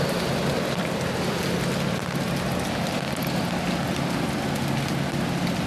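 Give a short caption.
Steady rain, with scattered drops ticking sharply on a nearby surface and a low steady hum underneath.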